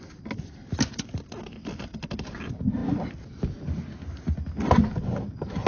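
Car battery being lifted by hand out of its compartment under the passenger seat floor: its plastic case scrapes and knocks against the compartment edges, with two sharp clicks about half a second in and louder knocks near the end.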